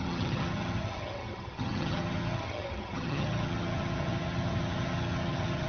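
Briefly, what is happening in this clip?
Sonalika compact tractor's diesel engine revving.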